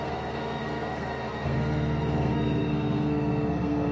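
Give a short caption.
Alexander Dennis Enviro 200 single-deck bus heard from inside the passenger cabin, its diesel engine and transmission running hard at speed with a steady whine of several held tones over a heavy rumble.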